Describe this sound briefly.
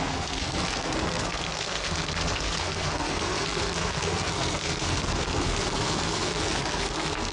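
A burning timber house in a bushfire, with steady dense crackling of the flames throughout.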